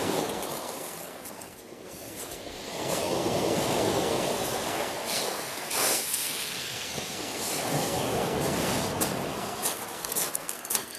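Waves breaking and washing up a shingle beach, swelling and fading every few seconds, with one sharper hissing break just past the middle. In the last few seconds come many irregular, crunchy clicks of footsteps on the pebbles.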